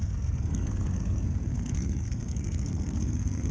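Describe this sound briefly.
Motorcycle engine running steadily while riding in a group procession, heard from a camera on the bike, with wind rushing past.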